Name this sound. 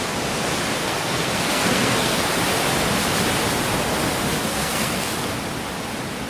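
ambience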